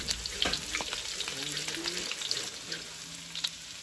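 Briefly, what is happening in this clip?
Sliced shallots frying in hot oil in a wok, a dense crackling sizzle with a wooden spatula stirring.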